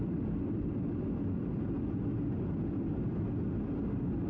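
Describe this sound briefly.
Boeing 737-800 cabin noise on the landing rollout: a loud, steady rumble of the airliner's wheels on the runway and its CFM56 jet engines.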